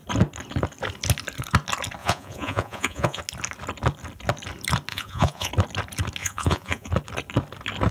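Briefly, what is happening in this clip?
Close-miked chewing of raw seafood sashimi: a dense run of short, sharp mouth clicks.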